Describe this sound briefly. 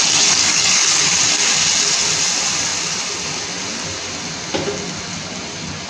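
Milk poured into a hot oiled pan of frying potatoes, hissing and sizzling as it hits the hot fat.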